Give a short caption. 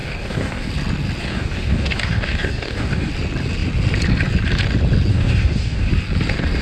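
Mountain bike rolling fast down a dirt trail.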